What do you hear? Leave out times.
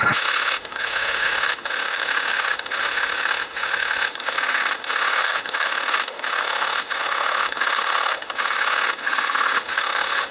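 Table saw blade teeth scraped, one after another, across oiled 240-grit sandpaper, sharpening the blade by hand.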